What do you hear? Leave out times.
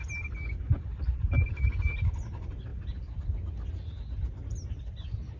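A flock of chickens feeding on vegetable scraps.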